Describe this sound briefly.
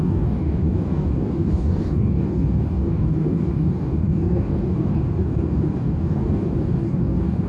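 Steady cabin noise of an Airbus A380 in flight: a low, even rumble of the four engines and airflow heard inside the passenger cabin.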